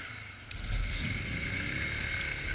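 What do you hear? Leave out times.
Quad bike (ATV) engine running under way, its pitch rising and falling with the throttle, with a steady high whine alongside.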